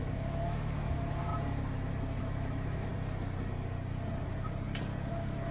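Polaris General side-by-side UTV engine running at a steady, even speed as it drives along, a low drone with a faint steady whine above it. A single brief click about five seconds in.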